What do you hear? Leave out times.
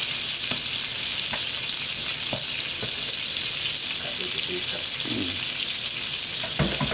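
Beef frying in butter in a pan: a steady sizzle, with a few sharp clicks as it is stirred.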